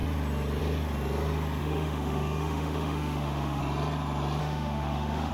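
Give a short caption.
Heavy diesel engine of a loaded logging truck running steadily at an unchanging pitch as the truck crawls past up close on a dirt road.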